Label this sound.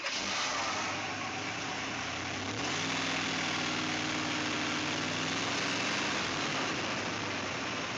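car engine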